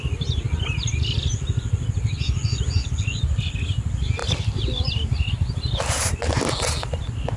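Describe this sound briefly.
Small birds chirping in many short, scattered calls over a steady low background noise.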